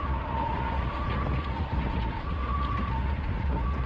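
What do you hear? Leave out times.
Wind buffeting the microphone of a camera on a moving mountain bike, a steady low rumble.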